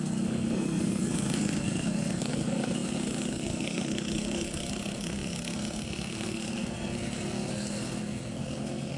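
Road compactor's engine running steadily, fading out near the end.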